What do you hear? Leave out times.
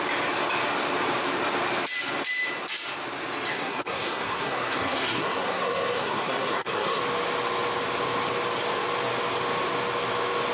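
A steady rushing noise as a freshly lit coal forge fire burns.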